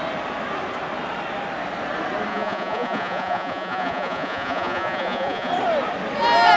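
Stadium crowd murmur with scattered distant voices. About six seconds in, cheerleaders start shouting loud chants, some through megaphones.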